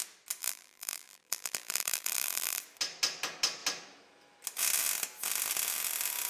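Aerosol spray-paint can: short runs of rattling and clicking, then a steady spray hiss for the last couple of seconds, with a brief hiss also at the start.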